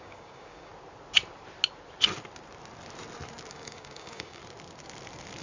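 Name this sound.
fire steel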